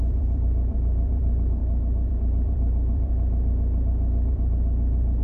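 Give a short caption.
Audi A4 B6's 1.9 TDI PD130 four-cylinder diesel idling, heard from inside the cabin: a steady low rumble that holds even throughout.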